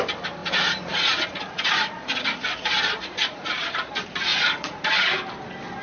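Metal spatula scraping and stirring in a metal wok of soupy seblak, in repeated scratchy strokes a little under two a second, with a sharp clank of metal on metal about two-thirds of half a second in.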